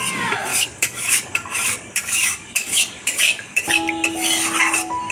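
Metal spoons and steel kitchen utensils clinking and scraping against pots and bowls, in quick irregular knocks.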